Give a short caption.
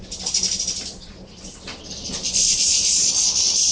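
A flock of European goldfinches twittering in repeated high bouts.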